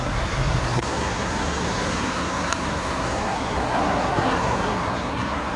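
Steady road traffic noise, with a passing vehicle swelling and then fading about three and a half to four and a half seconds in.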